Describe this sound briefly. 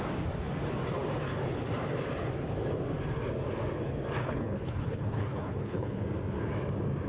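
Jet engines of twin-engine airliners (a Boeing 737 and an Airbus A320-family jet) at takeoff power as they climb out. The jet noise is steady and loud.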